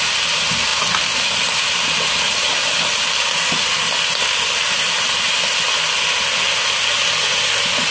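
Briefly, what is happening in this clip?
Duck pieces sizzling steadily as they fry in spices in a steel wok.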